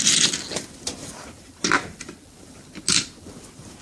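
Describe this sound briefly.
Toy cars being handled and pushed on a tabletop: irregular small clicks, knocks and short scrapes.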